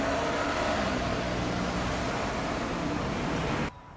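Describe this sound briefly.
Road traffic: a car passing close by, its engine and tyre noise steady.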